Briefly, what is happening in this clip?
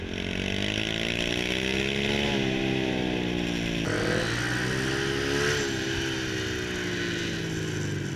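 Kawasaki KSR motorcycle engine heard from the rider's seat, its pitch rising and falling again and again as it speeds up and slows down. Wind rushes over the microphone.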